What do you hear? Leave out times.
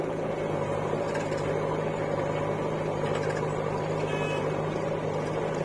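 Diesel engines of a JCB 3DX backhoe loader and a farm tractor running steadily while the backhoe loads soil into the tractor's trolley, with a few sharp knocks.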